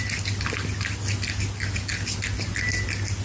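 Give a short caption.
A cat chewing crunchy pillow-shaped chicken treats: faint, irregular crunches and clicks over a low steady hum.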